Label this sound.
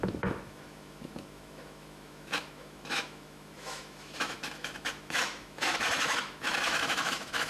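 palette knife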